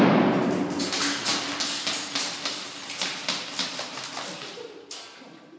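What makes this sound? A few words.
stun grenade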